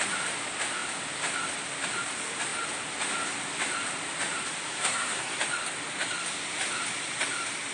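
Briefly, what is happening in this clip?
A CD 1600 double-line hamburger box erecting machine running.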